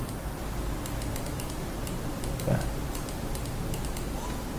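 Scattered light clicks of a computer mouse as a handwritten annotation is drawn on screen, over a faint low hum.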